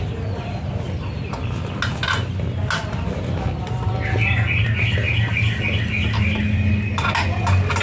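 A hex key ticks against the bolts of a motorcycle's chrome spark-plug cover as they are loosened: a few sharp metallic clicks. A bird trills in the background for a few seconds past the middle.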